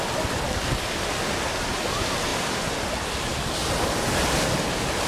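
Small sea waves breaking and washing up over sand at the water's edge, a steady rushing surf that swells louder about three and a half seconds in as a wave runs up the beach.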